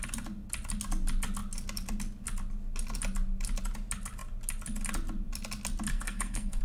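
Typing on a computer keyboard: quick runs of key clicks broken by short pauses, over a low steady hum.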